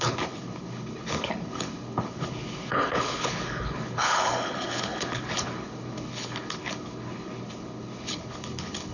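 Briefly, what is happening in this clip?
Foil wrapper of a Magic.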